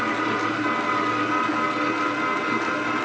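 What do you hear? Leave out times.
Electric stand mixer running steadily, its motor whining with a dough hook kneading bread dough in a stainless steel bowl.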